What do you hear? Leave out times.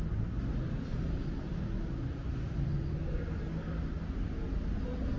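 Street traffic.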